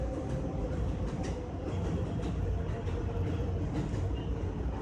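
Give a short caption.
New York City subway train running along elevated track, heard from inside the front car: a steady loud rumble with a constant hum, and scattered clicks from the wheels over the rails.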